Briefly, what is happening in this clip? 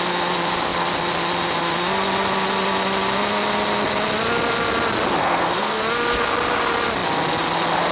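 Small two-stroke RC car engine running, its pitch stepping up and down, under a steady hiss of static from the wireless camera link.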